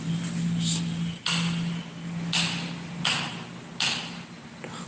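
Plastic wall light switch clicked four times, flicked on and off, with no power behind it: the house's electricity is dead.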